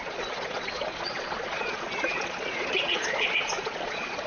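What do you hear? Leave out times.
Shallow river rushing over rocks in a steady stream.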